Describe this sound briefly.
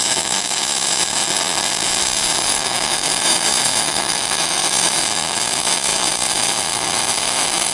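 Millermatic 255 MIG welder arc in short-circuit transfer on 0.035 wire with 90/10 argon-CO2 gas, with the steady crackling, bacon-frying sound typical of short-circuit welding.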